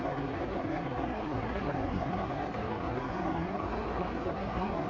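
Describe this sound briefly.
Cabin noise of a Cessna 150 landing: its four-cylinder Continental O-200 engine running at low power with propeller and airflow noise, plus a steady whine, continuing unbroken as the plane slows from final approach onto the runway.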